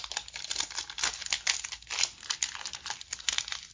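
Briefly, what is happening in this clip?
Foil booster-pack wrapper crinkling and being torn open.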